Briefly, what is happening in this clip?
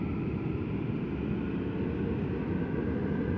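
Seoul Subway Line 5 third-batch electric train pulling away from a station: its traction inverter and motors whine in several tones that rise steadily in pitch as it accelerates.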